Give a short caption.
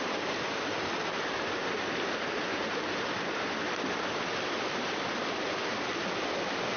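Mountain stream running: a steady, even rush of flowing water, with a couple of faint ticks.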